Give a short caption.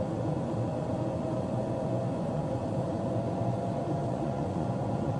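Steady cabin noise of a Boeing 777-200LR climbing out: its General Electric GE90 engines and the rush of air past the fuselage. A faint engine tone wavers slowly up and down through it.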